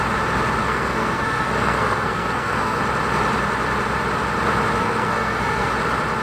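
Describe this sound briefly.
Engine of a passenger ferry launch running steadily under way, heard on board as a constant drone with a low rumble and a steady hum.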